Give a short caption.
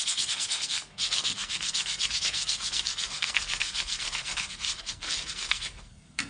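Fast back-and-forth abrasive rubbing by hand on the edge of a flat metal bracket, smoothing it.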